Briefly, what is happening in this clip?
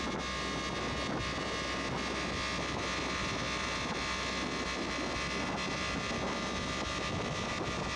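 Power cowl opening system running as it swings the GE90-90B's core cowl and thrust reverser half open: a steady mechanical drone with a many-toned whine on top.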